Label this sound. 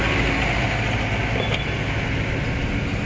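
motor vehicle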